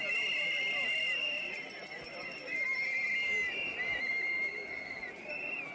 Protests in Zagreb, 3 March (3) - up to 10000 protesters
shouting and whistling, passing by a street singer and crossing Jelacic's square